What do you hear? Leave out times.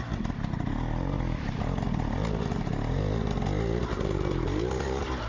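Enduro dirt bike engine revving up and down in short blips as it picks its way up a rocky climb and passes close by, over a steadier low engine note underneath.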